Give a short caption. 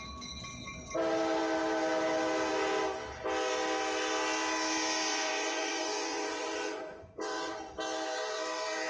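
Diesel freight locomotive's air horn, a Kansas City Southern de México unit, sounding a long series of steady blasts.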